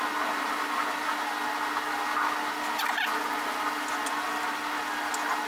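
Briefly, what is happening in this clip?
Scattered light clicks and knocks of hand work: a stir stick scraping and tapping on an epoxy-filled log blank, and the blank being handled at a metal pressure pot.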